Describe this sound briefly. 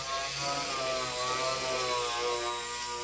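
Angle grinder with an extra-coarse stripper disc grinding rust and paint off a steel truck floor pan. Its motor whine dips and recovers as the disc is pressed into and eased off the metal, over a steady grinding hiss.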